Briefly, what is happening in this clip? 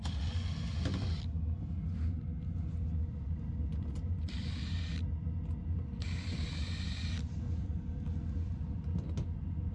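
A Makita 18V cordless impact driver runs in about seven short bursts, backing out sheet-metal panel screws.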